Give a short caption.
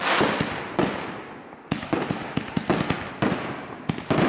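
Ground-launched fireworks firing a rapid barrage of sharp shots, bangs and crackles, packed close together almost without pause.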